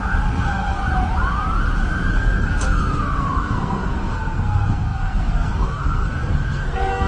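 Emergency vehicle siren in wail mode: a single tone slowly rising and falling, about two full sweeps, over a low traffic rumble.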